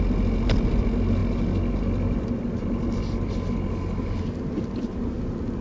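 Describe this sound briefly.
Peugeot 207 1.6 HDi four-cylinder turbodiesel car under way: a steady engine and road rumble with a faint high whine above it, swelling and dipping a little in level. The owner is recording this as a noise that appears on acceleration and deceleration.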